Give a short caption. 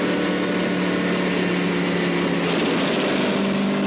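Car chase soundtrack: a Buick LeSabre Custom and a Chevrolet Impala running hard at speed, engines revving, with several tyre squeals.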